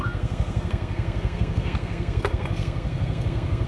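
A motor vehicle engine idling with a steady, rapidly pulsing low throb. A short high chirp sounds near the start and a sharp click about halfway through.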